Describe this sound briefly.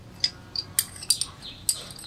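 Irregular sharp metallic clicks and scrapes of a flat screwdriver levering a circlip onto the steel gear shaft of a Minsk motorcycle gearbox.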